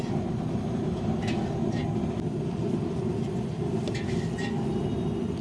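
Steady low roar of a large gas burner firing under the cooking pot. A few faint rustles come from spice powder and salt being shaken into the pot from plastic jars, about one and four seconds in.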